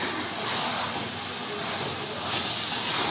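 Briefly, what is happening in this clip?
Potato and mince curry sizzling in a metal karahi on a gas stove, stirred with a metal ladle that scrapes and knocks against the pot.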